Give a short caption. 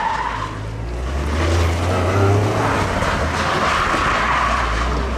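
Rally car engine revving hard and dropping off again and again as the car accelerates and brakes through a tight tarmac course. The tyres squeal in the turns several times.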